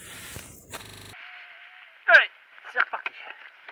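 A person's short falling call about two seconds in, the loudest sound, followed by a few fainter vocal sounds, over a faint steady hiss. The sound changes abruptly just after one second.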